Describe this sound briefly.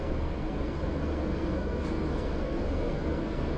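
Steady low rumble of a double-decker bus in motion.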